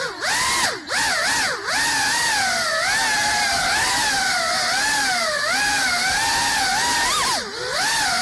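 Small FPV quadcopter's motors and propellers whining, the pitch rising and falling constantly with the throttle. The pitch drops sharply and swoops back up several times in the first two seconds and once more near the end, as the throttle is chopped and reapplied.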